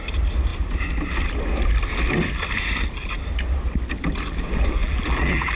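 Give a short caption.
Single rowing scull under way.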